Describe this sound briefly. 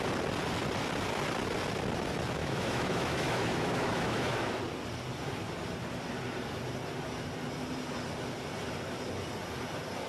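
F/A-18 fighter jet engines running at high power on a carrier flight deck.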